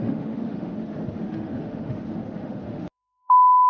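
Steady engine and road noise heard from inside a moving vehicle, cutting off abruptly about two and a half seconds in. After a brief silence comes a single steady test-tone beep of about half a second, the kind played with colour-bar test patterns.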